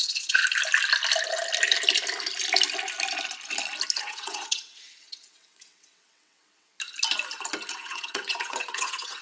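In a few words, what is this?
pouring liquid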